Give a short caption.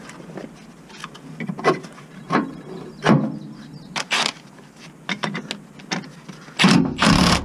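Cordless impact wrench hammering on a bolt in three bursts.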